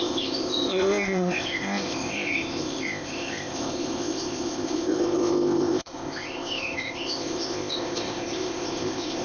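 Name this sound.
bumblebee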